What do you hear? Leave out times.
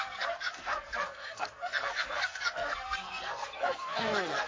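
Dog barking and yipping over and over in quick, pitched calls.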